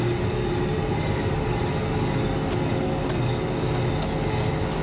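Tractor's diesel engine running steadily under load while pulling a heavy disc harrow through the field, a constant loud drone with a few sharp clicks and rattles in the second half.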